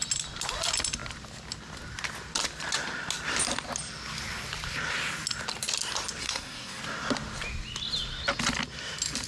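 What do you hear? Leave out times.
Metal climbing and rigging hardware, such as carabiners and rigging rings, clinking and jangling in irregular sharp clicks.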